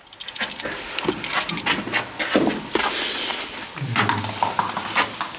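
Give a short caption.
Handling and movement noise.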